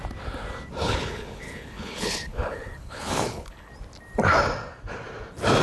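A person breathing heavily and audibly, about one breath every second.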